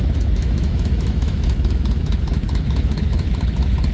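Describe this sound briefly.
A group of big motorcycles, mostly Harley-Davidson V-twins, idling together as one steady, low engine sound.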